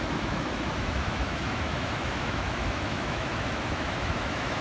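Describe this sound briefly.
Heavy Pacific surf breaking and washing in over a boulder beach: a steady rushing noise with no single wave crash standing out.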